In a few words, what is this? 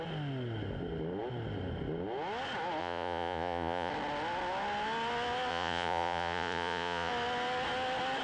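UTV engine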